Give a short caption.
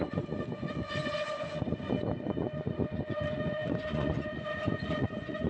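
Wind buffeting and road rumble from riding in an open-sided rickshaw, with a steady high whine from the vehicle running at an even speed.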